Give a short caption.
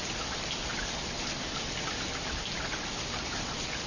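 Steady rain falling onto water: a dense, even patter of many drops splashing.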